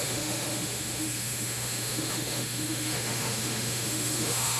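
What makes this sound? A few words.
spray gun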